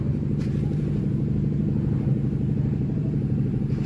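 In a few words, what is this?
engine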